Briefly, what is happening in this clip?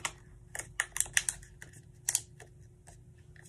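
Paper being folded and creased by hand.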